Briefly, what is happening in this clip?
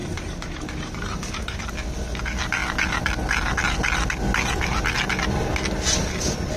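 Spoon and crockery clinking and scraping while salad is plated and green chutney is spooned and stirred in a clay bowl.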